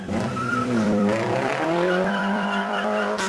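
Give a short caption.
Peugeot 106 rally car's engine revving up and down again and again as the car is thrown around a tight course, with tyres squealing at times.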